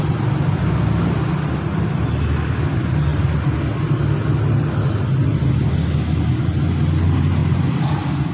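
Steady motor-vehicle rumble with a constant low hum, like road traffic.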